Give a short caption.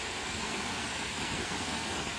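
High-pressure washer spraying water onto a car, a loud steady hiss of the jet.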